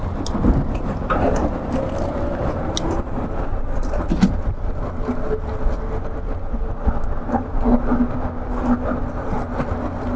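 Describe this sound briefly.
An e-bike riding along a paved trail: steady wind rumble on the microphone over tyre noise, with a faint steady hum from the motor drive and a few light clicks.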